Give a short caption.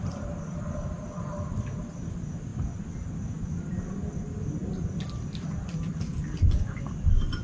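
Red fox chewing food from a dish.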